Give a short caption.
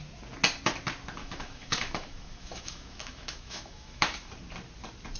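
Paper bag of cornstarch crinkling and crackling as it is handled, a quiet string of irregular sharp clicks.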